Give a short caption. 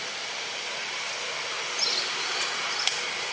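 Outdoor ambience.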